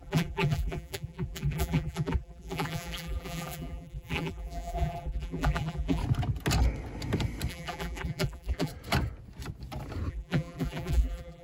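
Plastic wiring-harness connectors being handled and fitted to the back of a BMW CD43 Business CD car radio head unit: irregular light clicks and rattles of plastic plugs against the unit's metal case.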